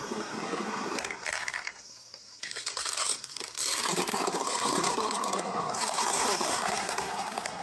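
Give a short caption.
Many marbles rolling and clattering down a wooden marble-run track in a dense rattle of clicks.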